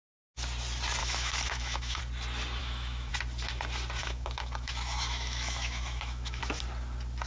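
A paper instruction sheet handled between fingers, crinkling with many small sharp clicks and crackles, starting about half a second in over a faint steady low hum.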